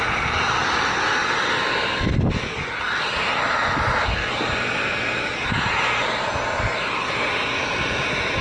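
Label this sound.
heat gun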